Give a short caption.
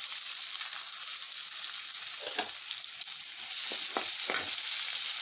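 Hot oil sizzling in an aluminium wok, first around curry leaves and chillies and dying down.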